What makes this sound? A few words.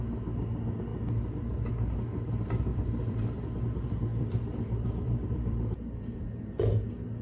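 pot lid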